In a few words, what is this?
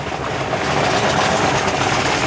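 telehandler engine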